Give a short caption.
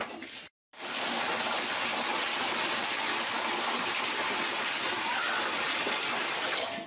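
Water pouring into a steel basin.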